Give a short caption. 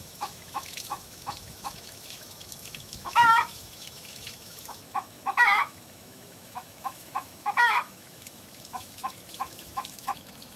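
A chicken cackling.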